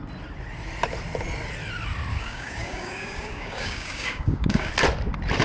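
Traxxas Sledge RC monster truck's brushless electric motor whining, sliding up and down in pitch as it speeds up and slows, over tyre rumble on concrete. A few loud knocks or thumps come in the last two seconds.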